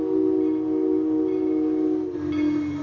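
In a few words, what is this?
steam whistle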